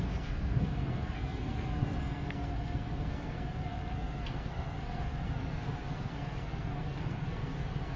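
City bus driving past at close range, a steady low rumble with a thin whine held through it that sags slightly in pitch.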